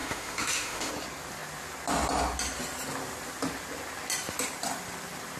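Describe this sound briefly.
Metal spatula stirring chicken frying in a pan, scraping and knocking against the pan in irregular strokes.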